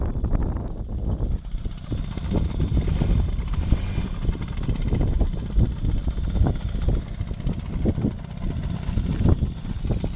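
Suzuki FZ50 moped's 49 cc two-stroke single-cylinder engine idling steadily on its stand.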